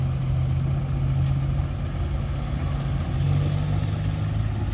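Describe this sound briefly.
Diesel engines of a JCB 3DX backhoe loader and a farm tractor running, their note rising and falling as the machines work.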